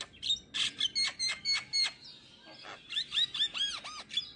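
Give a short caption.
Javan myna singing a fast, varied run of chirps, whistles and trills in dense bursts broken by short pauses.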